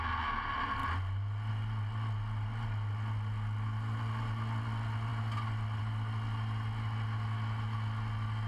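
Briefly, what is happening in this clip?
Briggs & Stratton racing engine of a short-course off-road kart, heard from inside the cockpit, running at a steady speed.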